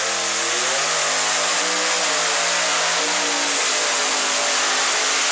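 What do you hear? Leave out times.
Unlimited modified pulling tractor's engines running flat out under load during a pull, loud, with a dense noise over the engine note.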